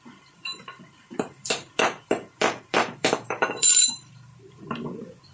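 A small metal casting mould knocked about ten times in quick succession, three to four knocks a second, to free a freshly cast lead fishing sinker, the last knock ending in a short metallic ring.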